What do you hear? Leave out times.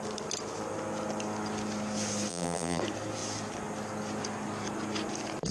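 Metal climbing and rigging hardware, carabiners and a rigging pulley, clinking and jingling as a rope sling is set around a tree trunk.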